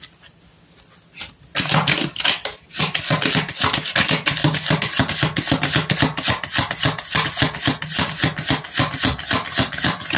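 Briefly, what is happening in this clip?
A deck of tarot cards being shuffled by hand.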